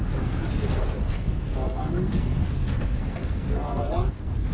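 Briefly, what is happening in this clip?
Wind buffeting the microphone, a loud steady rumble.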